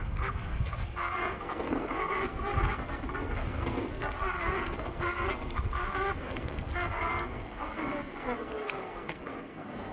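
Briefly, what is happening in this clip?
Mountain bike descending a wet, muddy trail: continuous rumble of wind and tyres over the ground, with short high squeals of the disc brakes again and again.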